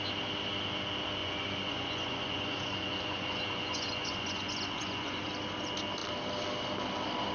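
Steady open-air ambience: an even hiss under a steady high-pitched drone, with a few short high chirps about four to six seconds in.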